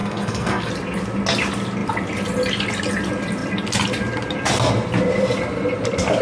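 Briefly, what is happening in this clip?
Kitchen tap running into a steel bowl in a steel sink while hands rinse pieces of fish.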